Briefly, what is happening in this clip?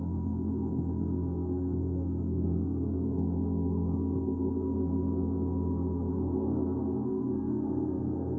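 A gong played continuously: a sustained deep wash of many overlapping tones that swells and eases gently without a break.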